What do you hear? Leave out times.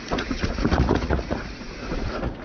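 Mountain bike ridden along a rocky singletrack trail: tyres rolling over dirt and stones and the bike rattling and knocking over bumps in an uneven clatter.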